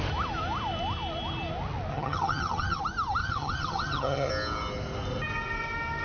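Ambulance siren wailing up and down, with slow sweeps at first and then faster ones, about three a second. It cuts off suddenly about four seconds in, and steady tones follow.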